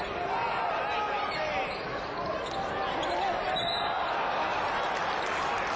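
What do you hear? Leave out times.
Basketball bouncing on an arena court over a steady background of crowd voices.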